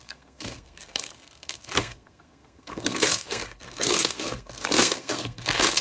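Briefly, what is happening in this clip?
Hands squeezing and stretching a glossy green slime, giving wet sticky clicks and pops in irregular runs.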